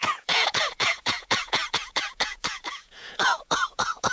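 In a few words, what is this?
cough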